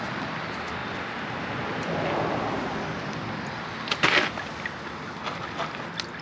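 Engine oil trickling steadily from the open DCT clutch-filter housing of a Honda NC700X into a plastic drain pan, with one short clatter about three and a half seconds in and a few light clicks after it.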